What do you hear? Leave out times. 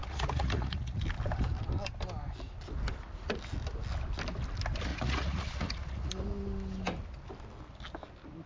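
Wind buffeting the microphone, with water splashing in short sharp bursts as a hooked snook thrashes at the surface beside the boat next to a landing net.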